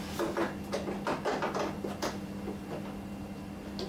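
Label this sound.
battery pack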